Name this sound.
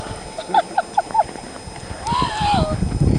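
human voice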